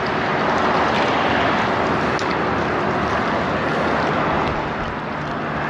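Steady outdoor wash of small waves against shoreline rocks mixed with wind on the microphone, with a single light click about two seconds in.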